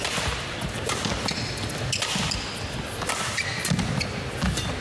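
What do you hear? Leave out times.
Badminton rally.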